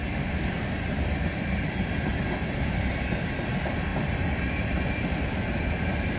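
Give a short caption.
A train of empty coal hoppers rolling past at a steady speed: a continuous low rumble of steel wheels on rail, with a faint high ringing over it.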